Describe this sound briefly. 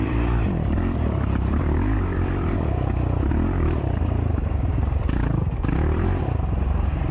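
Race ATV engine running as the quad is ridden along a rutted dirt trail, its pitch rising and falling with the throttle.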